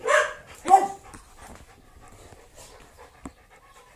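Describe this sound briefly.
A dog giving short whines and yelps in clusters.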